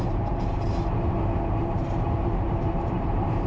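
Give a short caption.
John Deere 550K crawler dozer's diesel engine running steadily under grading load.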